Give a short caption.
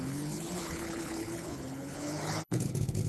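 Turbocharged drag-racing Chevrolet Caravan engine revving hard, its pitch climbing and holding again and again across several edited clips.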